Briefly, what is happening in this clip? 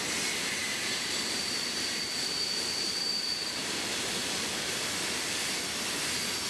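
Loaded freight cars of a rock train rolling through a curve, a steady rumble of steel wheels on rail with thin flange squeal.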